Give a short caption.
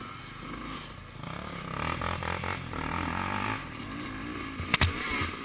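Small off-road engine revving up and falling back again and again while riding a trail.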